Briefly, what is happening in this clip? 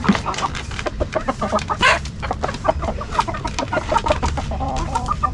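Native chickens clucking steadily while pecking around, with light clicking and scraping as feed is mixed by hand in a bucket.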